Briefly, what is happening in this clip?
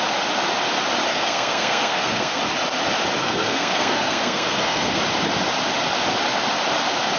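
Flash-flood runoff rushing and churning down a swollen concrete drainage channel: a steady, loud wash of water.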